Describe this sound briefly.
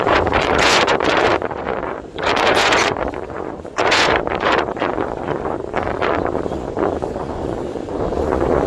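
Wind buffeting the microphone in irregular gusts.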